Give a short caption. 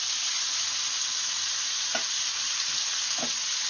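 Chicken drumsticks in a soy-based sauce frying in a nonstick double-sided fry pan: a steady sizzling hiss.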